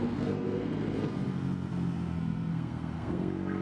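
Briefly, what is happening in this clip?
Roadside street ambience of passing traffic with people's voices.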